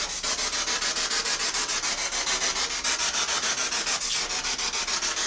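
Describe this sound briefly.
Continuous rubbing and scraping of fabric against a handheld camera's microphone as the person holding the camera walks.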